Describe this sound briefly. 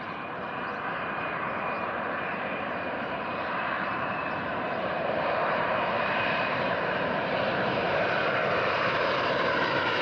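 Boeing 787 airliner's jet engines on approach, growing steadily louder over the last two-thirds as it passes low overhead, with a high whine running through the engine noise.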